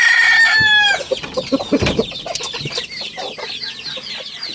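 A gamefowl rooster crowing: the long held call falls away and ends about a second in. Then come scattered clucks and many short, high cheeps from other chickens.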